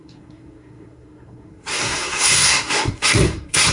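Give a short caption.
Cordless drill driving a screw into wood.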